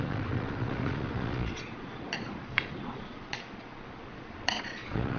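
Kitchen knife cutting a soft block of semolina sweet on a stainless steel plate, the blade clinking sharply against the steel about five times, over a steady low hum.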